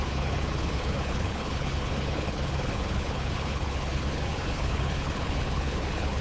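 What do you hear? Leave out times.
Loud, steady low engine drone.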